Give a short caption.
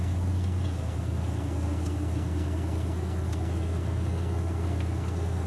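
Swamp buggy engine running steadily as the buggy drives along, a loud, steady low drone.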